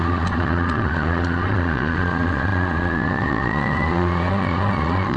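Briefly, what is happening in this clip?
Dirt-track race car engine running hard at racing speed.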